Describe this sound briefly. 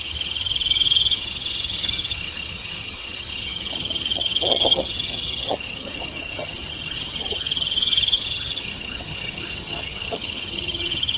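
Night ambience of animal calls.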